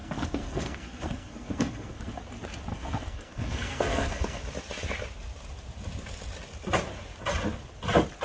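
Wheelbarrow loaded with wet concrete mix rattling over rough, stony ground, with small knocks and clatters. Near the end, as the barrow is tipped into the foundation trench, a run of loud, sharp knocks comes about twice a second.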